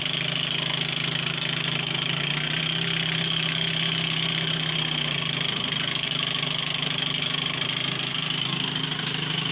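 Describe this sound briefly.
1972 Johnson 25 hp two-stroke outboard motor running in a test tank at a steady idle, freshly rebuilt and running smoothly.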